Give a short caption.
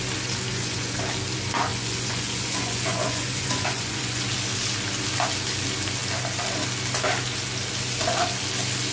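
Sliced onions sizzling in hot oil in a frying pan, over a steady low hum.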